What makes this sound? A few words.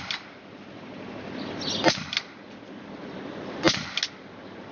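CO2 pistol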